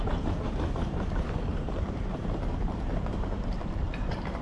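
Footsteps of a person walking, over a steady low rumble.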